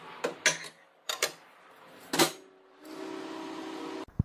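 A plate knocking and clattering as a pizza goes into a microwave oven, with a few sharp knocks and the door shutting with a loud clack about two seconds in. The microwave then runs with a steady hum, which cuts off near the end.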